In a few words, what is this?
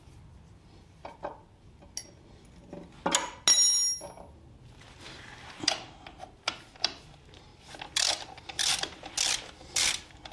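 ratchet wrench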